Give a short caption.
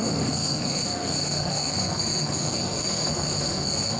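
Steady, high-pitched chirring of insects, with a faint low hum beneath.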